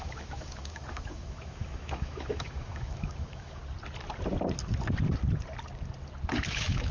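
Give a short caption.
Wind gusting on the microphone and water slapping against the hull of a small wooden fishing boat at sea, over a low steady hum, with scattered short knocks and splashes.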